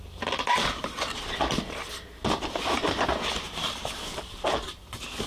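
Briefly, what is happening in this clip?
Cardboard box being opened and handled: cardboard flaps and lid scraping, rustling and knocking, in several separate spells with short pauses between.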